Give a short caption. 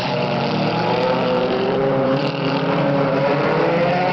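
Several dirt-track race cars' engines running hard, their pitches rising and falling as they lap and overlap.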